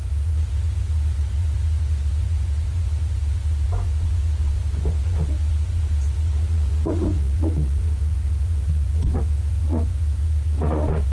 Sound effects > Animals
Cat-flap 5
Subject : A cat flap. it's in between two other doors/cat flaps the cats need to go though. Date YMD : 2025 September 04 In the early morning a bit after 3am. Location : Gergueil 21410 Bourgogne-Franche-Comté Côte-d'Or France. Hardware : DJI Mic 3 TX. Onboard recorder "Original" / raw mode. Weather : Processing : Trimmed and normalised in Audacity.
cat-flap, France